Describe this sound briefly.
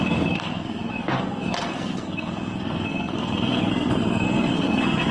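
SANY excavator's diesel engine running steadily under load as it digs and loads stone, with a steady high-pitched whine throughout.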